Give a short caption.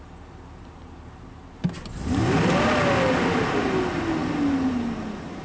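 2004 Chevy Silverado 2500's gasoline V8 idling.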